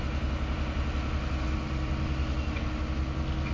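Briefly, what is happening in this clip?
Heavy diesel engine of construction machinery running steadily at constant speed, a loud, deep unbroken drone.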